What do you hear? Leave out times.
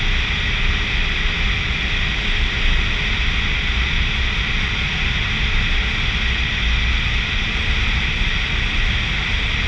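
Steady wind rush over a helmet-mounted camera on a sportbike cruising at road speed.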